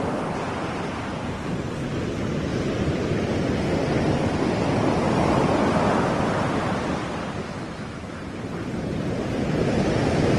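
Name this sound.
ocean waves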